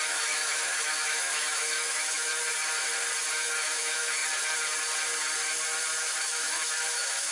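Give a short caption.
Angle grinder running with an 8 mm dry drilling bit cutting into hard ceramic tile.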